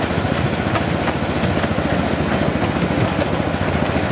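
Miniature railway train running steadily along the track, with its locomotive's engine and the wheels heard as an even, continuous rumble from a passenger carriage.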